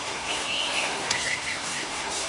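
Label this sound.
bird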